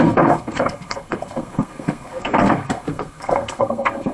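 Thumps and knocks on a boat deck as a freshly caught ling is brought aboard and handled: a heavy thud just after the start, another about two and a half seconds in, and smaller knocks and clicks in between.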